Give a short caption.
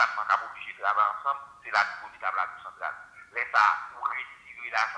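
Continuous speech, with the thin, tinny quality of a voice heard over a phone or radio line.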